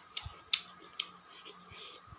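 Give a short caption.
Close-miked eating by hand: wet clicks and smacks of chewing and of fingers mixing rice with chutney on a leaf plate.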